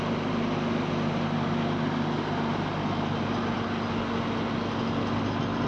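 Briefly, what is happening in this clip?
The TSE DPT-60 drum puller's 100 HP water-cooled diesel engine running steadily.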